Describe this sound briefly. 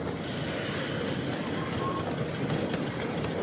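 5-inch gauge Simplex 0-6-0 miniature steam locomotive running along the track with a driver aboard: a steady rumble and clatter of its wheels on the rails.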